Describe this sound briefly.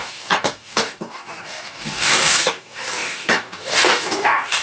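A sheet of vinyl being handled: irregular rustling and crackling as it is flexed and slid against a plastic trimmer rail, with scattered taps and clicks.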